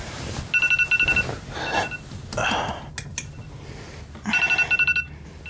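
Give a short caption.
Smartphone alarm beeping: a high tone pulsed rapidly in short bursts that repeat, with rustling and a couple of short low groans between the bursts.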